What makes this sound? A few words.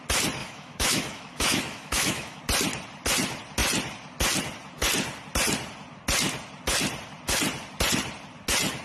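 rifle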